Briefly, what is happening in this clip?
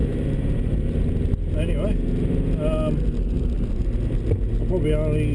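Steady low drone of a vehicle's engine and road noise, heard from inside the cab, with a few snatches of a man's voice.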